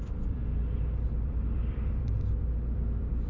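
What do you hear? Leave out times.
Steady engine and road rumble heard inside a Ram 3500 pickup's cab while it drives along the highway.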